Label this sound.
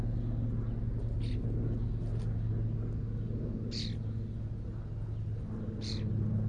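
engine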